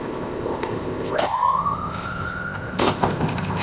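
A swing door opening: a sharp click about one and a half seconds in, then a squealing hinge that rises quickly in pitch and holds one steady note for over two seconds, with a couple of knocks near the end.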